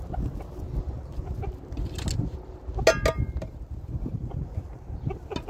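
Chickens clucking: a few short calls, the loudest about two and a half seconds in.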